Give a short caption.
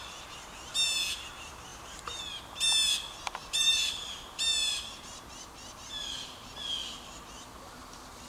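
Blue jays giving harsh, repeated jeer calls in clusters, mobbing a predator the uploader takes for an owl or hawk hidden in the woods.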